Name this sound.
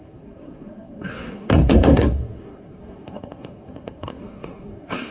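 knocking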